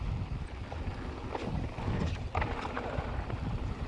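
Mountain bike rolling fast down a dirt singletrack: a steady rumble of tyres on dirt and wind on the microphone, with frequent short clicks and knocks from the bike rattling over bumps, a cluster of them a little after one and two seconds in.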